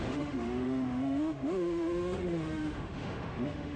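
A 125cc two-stroke motocross bike's engine revving under the rider, pitch climbing hard with a brief break in the sound about one and a half seconds in, then held, easing off around three seconds and picking up again near the end.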